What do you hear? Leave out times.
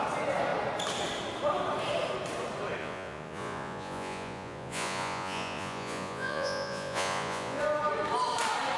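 Doubles badminton play in a large indoor hall: repeated sharp racket hits on the shuttlecock and players' footfalls on the court, with voices talking throughout.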